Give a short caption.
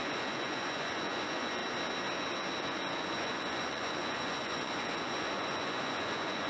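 Steady background hiss of a large railway station's train shed, with two constant high-pitched whining tones over it.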